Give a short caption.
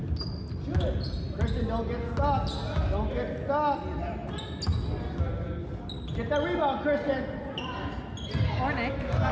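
Basketball bouncing on a hardwood gym floor during play, amid overlapping voices of players and spectators, all echoing in a large gymnasium.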